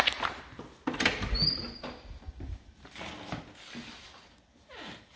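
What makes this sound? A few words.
footsteps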